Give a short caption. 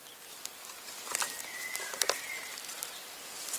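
Knife whittling a wooden stick.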